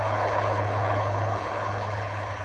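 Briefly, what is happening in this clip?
Lockheed C-130J Hercules taxiing on its four six-bladed turboprops.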